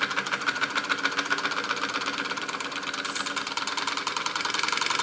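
SEL Junior 1530 toy steam engine running fast, with a rapid, even beat from its cylinder and flywheel that grows slightly louder near the end.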